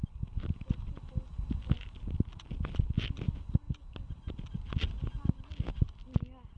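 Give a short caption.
Irregular knocks and thuds from walking along a wet pavement, with handling noise from the hand-held camera.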